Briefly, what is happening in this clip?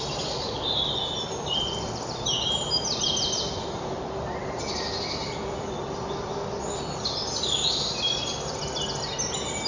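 Small birds chirping and trilling over and over, high-pitched and fairly faint, over a steady low background hum.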